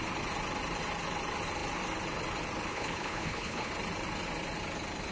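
Diesel coach engine idling steadily, an even low running sound with no change in speed.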